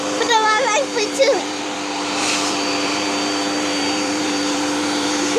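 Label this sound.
vacuum cleaner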